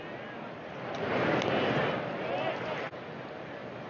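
Ballpark crowd murmur, with one sharp pop about one and a half seconds in: a pitched fastball smacking into the catcher's mitt for a ball.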